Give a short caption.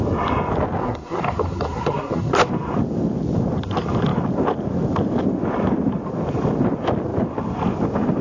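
Wind rumbling on a handheld camera's microphone, with scattered clicks and knocks as leaves and branches brush against the camera.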